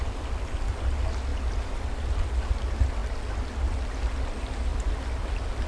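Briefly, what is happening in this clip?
Steady low rumble of wind buffeting the microphone over the faint rush of a forest stream.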